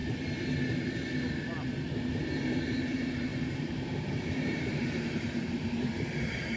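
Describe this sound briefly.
DB Class 101 electric locomotive pulling away with an Intercity train.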